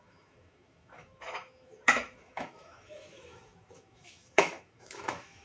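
Several sharp clicks and taps at irregular intervals, the loudest about two seconds in and again a little past halfway.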